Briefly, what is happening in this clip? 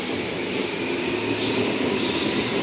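Berlin U-Bahn H-series train pulling out of an underground station.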